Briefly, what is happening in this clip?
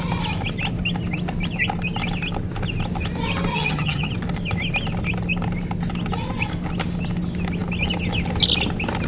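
A flock of chicks peeping in a dense, continuous chorus, with a lower call now and then over a steady low hum.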